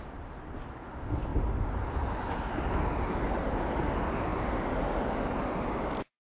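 Road traffic on the high road bridge overhead: a steady rush of tyres and engines that swells about one and a half seconds in, holds, then cuts off suddenly near the end.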